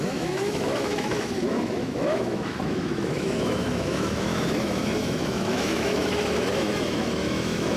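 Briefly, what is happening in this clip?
Sport motorcycle engine running at low road speed, its pitch rising and falling again and again with the throttle.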